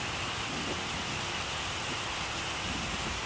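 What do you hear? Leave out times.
Heavy tropical downpour: a steady hiss of rain pouring onto a street, roofs and trees.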